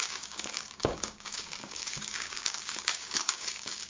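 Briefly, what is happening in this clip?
Clear plastic shrink wrap crinkling and crackling as it is peeled and torn off a cardboard box by hand, with many sharp crackles throughout. The wrap is stubborn to remove.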